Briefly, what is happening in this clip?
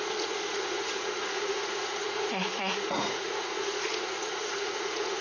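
Steady hissing background noise with a low steady hum under it, unbroken throughout.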